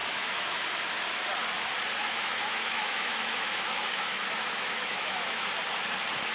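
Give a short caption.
Water spray from a fountain sculpture's nozzles falling onto a pond: a steady, even hiss like heavy rain on water.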